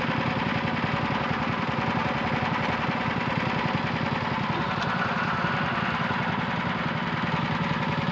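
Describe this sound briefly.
Engine-driven rotary well-drilling rig running steadily, turning the drill pipe into the borehole.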